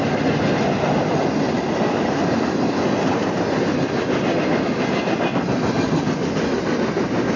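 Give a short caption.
Freight cars of a manifest train rolling past at close range: a loud, steady rumble and rattle of steel wheels on the rails as autoracks, boxcars and tank cars go by.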